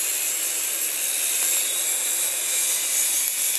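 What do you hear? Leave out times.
Mini indoor toy helicopter's small electric motor and rotor whirring steadily, held over the charcoal as a blower to fan the coals.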